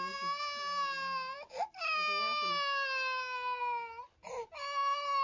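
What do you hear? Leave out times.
A toddler crying hard.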